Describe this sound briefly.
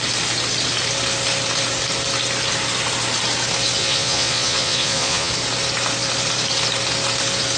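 Chicken pieces frying in oil in a pan, with a steady sizzle and crackle.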